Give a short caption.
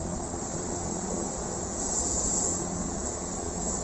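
Instant Shin Ramyun noodles slurped from a bowl.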